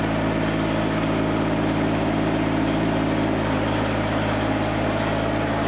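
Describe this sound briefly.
Mini excavator's engine idling steadily.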